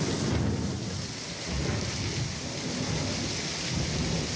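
Rolling thunder over the steady hiss of a heavy downpour. The rumble swells and ebbs several times and dies away near the end.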